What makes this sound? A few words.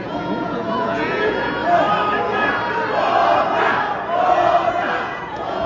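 crowd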